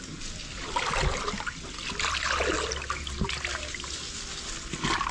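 Water trickling and sloshing around a wet fishing net as people wading in a fish pond haul it out, with a few small knocks and rustles.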